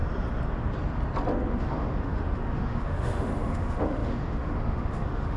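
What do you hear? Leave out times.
Steady, loud engine and machinery rumble, deepest at the low end, as a pilot boat lies alongside a ship during pilot boarding.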